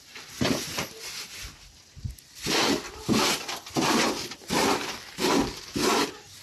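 Rhythmic wiping and scraping strokes as a cloth is rubbed back and forth along the dusty bottom of a feeding trough, about one and a half strokes a second from about two and a half seconds in, after a single scrape about half a second in.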